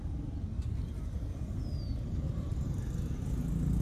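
Steady low rumble of road traffic that grows louder near the end, with one short high chirp about two seconds in.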